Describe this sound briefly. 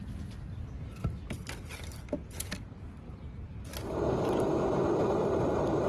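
Sticks and split logs knocking and clicking as a fire is laid in an iron stand.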